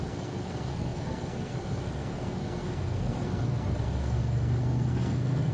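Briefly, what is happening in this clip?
Cabin noise inside a 2020 Gillig BRT hybrid-electric transit bus under way: steady drivetrain and road rumble.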